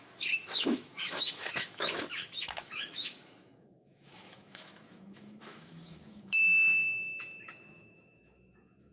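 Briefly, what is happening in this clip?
Small birds chirping, mixed with short clicks.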